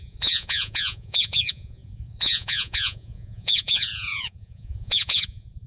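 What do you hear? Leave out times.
Indian ringneck parakeets squawking in short bouts of rapid repeated calls, many sliding steeply down in pitch.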